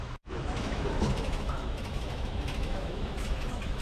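Busy store background noise: a steady hum with scattered rattling and clicking and faint voices, cutting out completely for a moment about half a second in.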